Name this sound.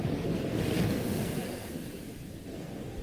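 ocean waves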